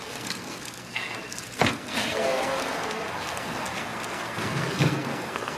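Plastic-gloved hand squishing thick batter through julienned vegetables in a metal bowl, mixing fritter batter with a steady wet churning. A sharp knock about one and a half seconds in.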